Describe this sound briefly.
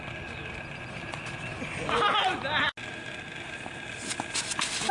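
Open-air ambience at an amateur cricket game.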